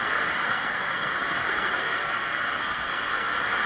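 Whitewater rapids rushing steadily around a paddle raft.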